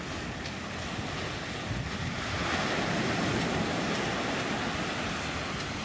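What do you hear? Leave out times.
Surf breaking and washing onto a sandy beach, with wind buffeting the microphone.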